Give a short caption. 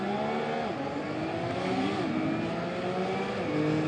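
On board a city express bus: a low engine rumble.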